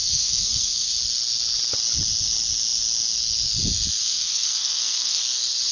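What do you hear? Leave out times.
Prairie rattlesnakes rattling in defensive warning.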